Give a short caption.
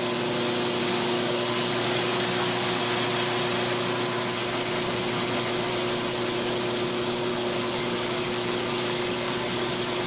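Belt grinder running with a new 60-grit belt over an 8-inch contact wheel, its motor humming steadily, while the steel bevel of a forged adze is hollow-ground against the wheel.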